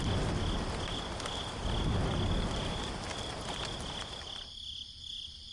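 Crickets chirping in a steady pulsing rhythm over the hiss of rain. The rain noise cuts off suddenly near the end, leaving only the chirping.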